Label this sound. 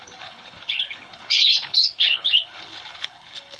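lovebird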